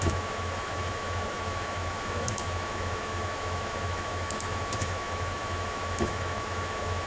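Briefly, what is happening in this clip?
Scattered, irregular clicks of a computer keyboard and mouse over a steady low electrical hum and a thin, steady whine.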